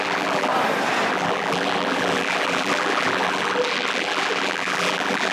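Ice hockey play in an arena: a steady hiss of skates and general rink noise, with a few sharp clacks of stick, puck and boards.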